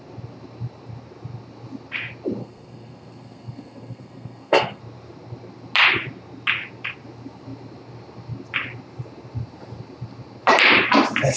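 Snooker balls clicking on a full-size table: the cue strikes the white, which runs down the table and hits a red with a sharp click, followed by a few lighter ball-on-ball and cushion knocks. Near the end comes a louder, denser run of sounds.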